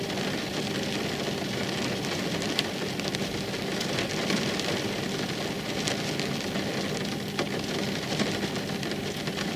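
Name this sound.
rain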